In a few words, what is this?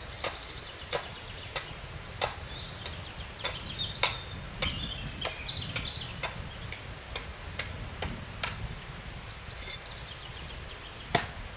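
bow saw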